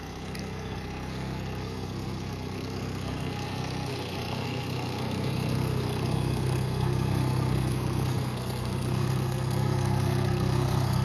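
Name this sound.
outboard motor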